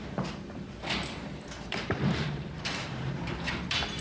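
A few scattered, irregular knocks and clicks, with a sharp click about two seconds in and a small cluster of them near the end.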